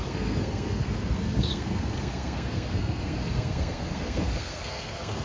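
Wind buffeting the microphone outdoors, a steady, fluttering low rumble, with a few faint short chirps high above it.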